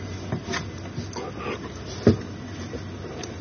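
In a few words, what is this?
pet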